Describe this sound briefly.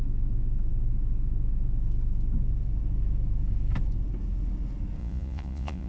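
In-cabin rumble of a Citroen C3 Aircross's 1.2-litre three-cylinder turbo petrol engine and tyres at low speed.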